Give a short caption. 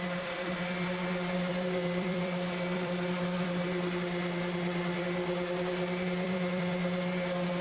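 Electric random-orbit palm sander running steadily against the bare cedar planking of a canoe hull, sanding off the old finish.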